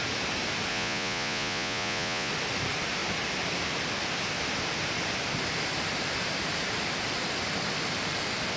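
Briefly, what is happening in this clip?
Waterfall pouring over rock ledges and into a pool, heard close up: a loud, steady rush of water.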